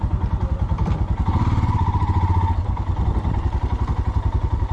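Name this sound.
motorcycle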